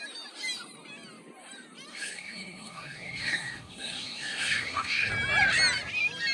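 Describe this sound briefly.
A flock of gulls calling overhead.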